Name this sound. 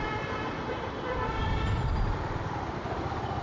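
road traffic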